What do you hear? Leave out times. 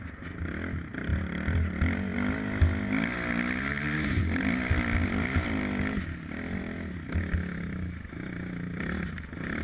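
Quad bike (ATV) engine running under way, revving up and down again and again as it is ridden over a snowy track.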